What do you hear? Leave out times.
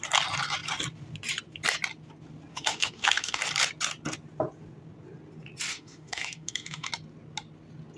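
Paper candy cups rustling and crinkling in gloved hands as chocolate truffles are pressed into them and set into a gift box, in a series of short bursts with pauses between.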